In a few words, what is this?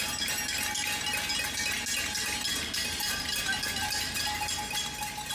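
cowbell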